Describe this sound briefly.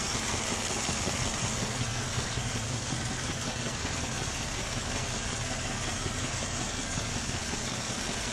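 2008 Suzuki Grand Vitara 2.7-litre V6 petrol engine idling steadily under the open bonnet, with a dead misfire on cylinder number one caused by a faulty ignition coil driver in the PCM.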